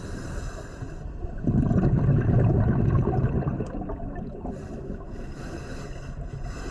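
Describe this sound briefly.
Scuba diver breathing through a regulator underwater: a hiss with each inhalation.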